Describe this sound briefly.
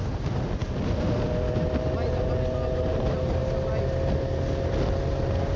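Motorcycle engine running at steady cruising speed, heard from the rider's seat under heavy wind rush on the microphone.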